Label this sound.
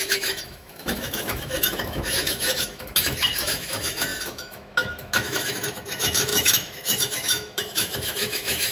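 metal scraping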